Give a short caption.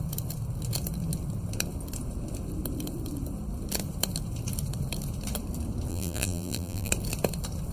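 Wood fire crackling and popping in a fireplace, over a low wind that rises and falls in slow gusts.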